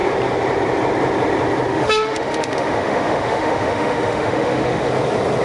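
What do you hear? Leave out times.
NS 2200-class diesel-electric locomotive running steadily as it hauls a train of carriages past, its engine note shifting up slightly as it gets under way, with the carriages rolling along the track.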